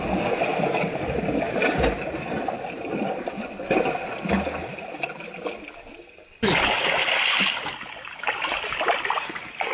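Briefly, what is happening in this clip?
A hooked rainbow trout thrashing and splashing in shallow water at the shoreline as it is drawn in, in irregular bursts.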